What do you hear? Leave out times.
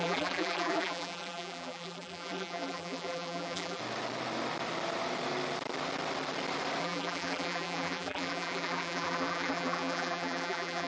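Diesel engine of a Karosa B 732 city bus heard from inside the bus, pulling hard uphill.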